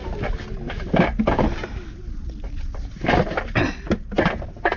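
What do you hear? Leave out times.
A knife cutting through pumpkin rind and flesh on a metal tray.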